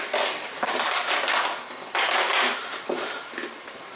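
A 2-liter plastic soda bottle being handled: its cap is worked and the bottle tipped up to pour, giving a few short scraping and plastic handling noises spread through the clip.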